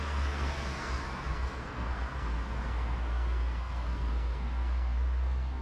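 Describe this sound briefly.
City street traffic: cars passing on a boulevard.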